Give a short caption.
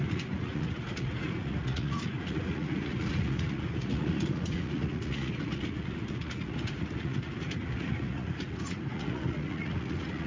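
Miniature kiddie-ride train running around its small loop of track: a steady rumble of wheels on the rails with scattered clicks.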